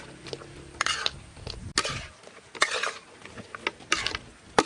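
Metal spatula scraping and stirring through pork ribs and chopped vegetables in a steel wok, with a scrape about once a second.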